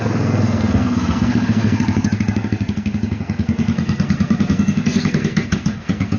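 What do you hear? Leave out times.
Yamaha SR400's air-cooled single-cylinder engine idling with an even, rapid pulse of exhaust beats.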